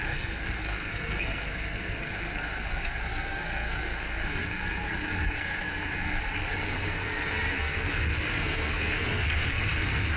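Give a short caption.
Go-kart engine heard from the kart's own onboard camera at racing speed, its pitch rising and falling as the kart speeds up and slows through the corners, over a steady rush of wind and tyre noise.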